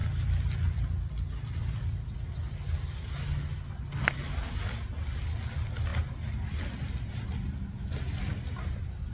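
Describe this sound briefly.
Thin tent fabric rustling now and then as the fly is pulled out of its bundle, spread and lifted by hand.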